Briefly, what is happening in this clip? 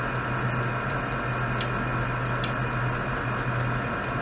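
Ultrasonic test equipment running, a function generator driving ultrasonic probes.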